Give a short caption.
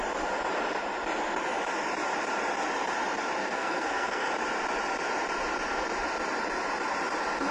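A steady, loud hiss with a constant high-pitched tone running through it, unchanging throughout.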